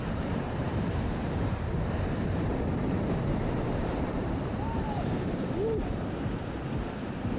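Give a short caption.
White-water rapids of the Ganges rushing and splashing around an inflatable river raft, with wind buffeting the raft-mounted microphone.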